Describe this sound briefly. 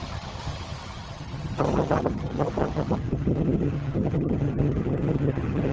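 Sea waves breaking and surf washing up a beach, under strong wind buffeting the microphone.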